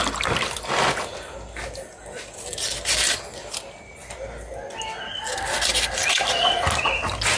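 Kitchen knife paring a yellow yam by hand over a basin of water: scattered scrapes and clicks of the blade. From about halfway a bird joins in with short, high, repeated chirps.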